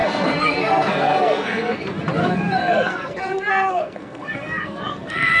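Several voices shouting and cheering over one another, swelling about two and a half seconds in and again near the end.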